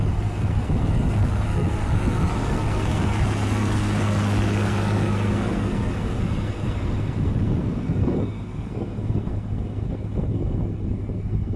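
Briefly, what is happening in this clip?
John Deere 3140 tractor's six-cylinder diesel engine running hard under the heavy load of ploughing, with a steady low hum.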